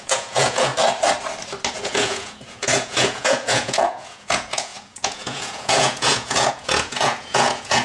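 A small knife sawing around the wall of a disposable drink cup: a steady run of short, scratchy back-and-forth strokes, a few a second.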